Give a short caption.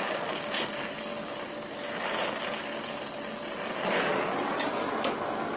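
Motor-driven grinder working steel with a rough, rushing noise that swells and eases.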